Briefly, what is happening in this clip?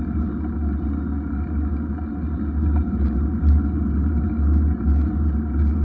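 Loud, steady wind buffeting and tyre rumble on the microphone of a camera mounted on a moving bicycle.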